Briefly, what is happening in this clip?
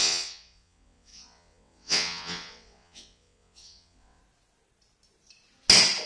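Metal hand tools clinking against metal, in three sharp groups with a brief high ring.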